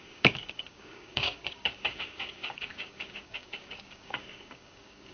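Small oily metal engine parts being handled over metal pans: one sharper clink about half a second in, then a quick run of faint light ticks and clicks for about three seconds.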